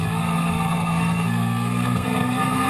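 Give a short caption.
Mini Miglia race car's A-series four-cylinder engine at racing speed, heard from inside the stripped cabin.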